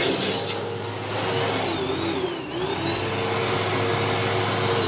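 Upright vacuum cleaner running on the floor, a steady motor whine whose pitch dips about two seconds in and recovers, then dips briefly again near the end, with a short rush of noise at the start.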